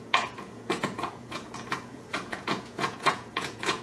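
A dozen or so irregular light clicks and taps of wood screws being handled and set by hand into the boards of a wooden frame, about three a second.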